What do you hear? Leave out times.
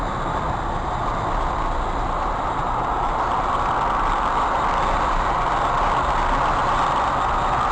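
Steady road noise of a car driving, heard from inside the cabin through a windshield dashcam's microphone: a continuous hiss and rumble of tyres, wind and engine.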